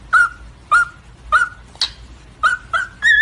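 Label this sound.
birds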